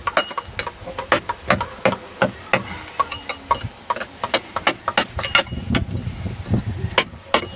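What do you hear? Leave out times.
Mallet striking the handle of a wood-carving chisel as it cuts into a log.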